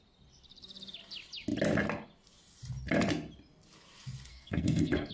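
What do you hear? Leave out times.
Kitchen food-preparation noises with birds chirping in the background: scattered knocks.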